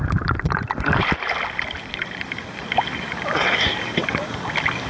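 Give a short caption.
Pool water sloshing and lapping against a camera held at the waterline.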